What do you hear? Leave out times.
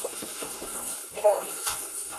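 Kitchen tap running into a stainless steel sink.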